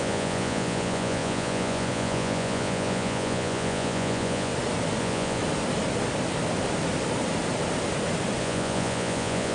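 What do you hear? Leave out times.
Water spilling over a low concrete dam: a steady, even rush of falling water with no let-up.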